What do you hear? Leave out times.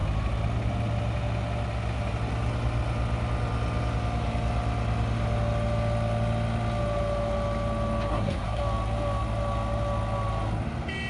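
Diesel tractor engines running steadily, one of them pulling a loaded trolley through mud.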